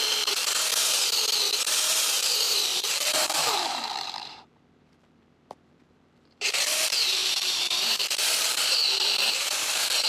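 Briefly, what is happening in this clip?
Angle grinder grinding the thermal rubber coating off a rubber training dummy, its pitch wavering as the disc bites and eases.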